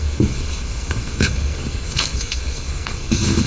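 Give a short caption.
Scattered light clicks and taps of nail-stamping tools on a metal stamping plate.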